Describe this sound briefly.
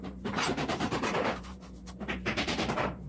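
Short bursts of rapid ticking and scraping, about four of them, as rangoli powder is spread by hand and sifted through a small steel strainer over a tabletop. A low steady hum runs underneath.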